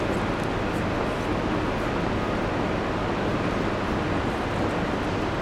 Frankfurt (Main) Hauptbahnhof, Gleiszugang - Gleizugang
This recording, second in the series of recordings during the 'Corona Crisis', starts with a coughing that became a new meaning. The microphone walks into the great hall and rests close to the platform 8. Again there is rather nothing audible which is at that spot remarkable. It is friday at noon, normally the hall is full of people that are hurrying from one platform to another. Here sometimes you hear people running, but not very many...